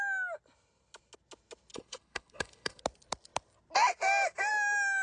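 Domestic rooster crowing: the end of one crow, then a second full cock-a-doodle-doo from about four seconds in, short notes and then one long note that falls at the end. Between the crows comes a run of about a dozen sharp clicks.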